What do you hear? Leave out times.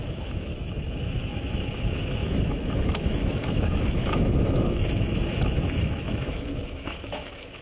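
Mountain bike riding fast down a dirt trail: tyre noise over dirt and loose stones with wind on the action camera's microphone, rising and falling with speed, and a few sharp knocks from the bike over bumps.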